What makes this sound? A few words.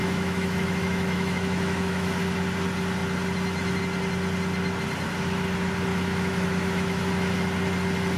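engine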